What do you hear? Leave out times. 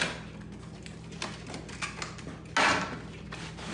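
Small cardboard box being opened and a plastic-wrapped unit pulled out: a handful of short, sharp rustles and scrapes of cardboard and plastic.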